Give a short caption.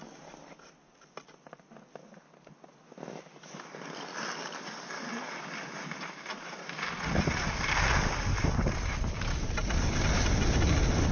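Skis sliding and scraping over groomed snow on a downhill run, with wind buffeting the camera's microphone.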